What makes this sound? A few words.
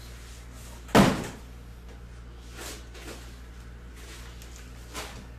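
knocks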